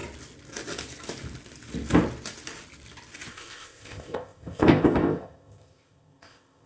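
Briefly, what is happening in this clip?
Kitchen knife cutting up raw chicken on a wooden cutting board: the blade and meat rub and scrape on the wood.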